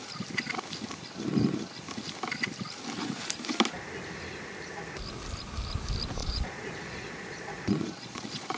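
Small kitchen knife slicing tomatoes on a wooden cutting board: a handful of sharp taps as the blade meets the board, two close together about three and a half seconds in and another about seven and a half seconds in, with softer thuds between. Faint chirping runs in the background.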